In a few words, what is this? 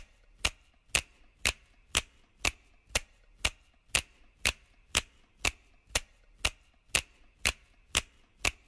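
ticking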